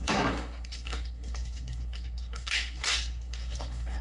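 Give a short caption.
Toy packaging being handled and pulled apart: plastic and card crackling and clicking.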